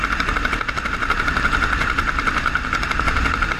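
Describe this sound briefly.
Wind rushing over a GoPro Hero 3's microphone under an open parachute canopy: a steady rush with a fast flutter running through it.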